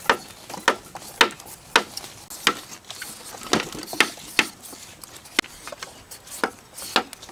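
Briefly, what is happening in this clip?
Knives chopping into whole green papayas held in the hand.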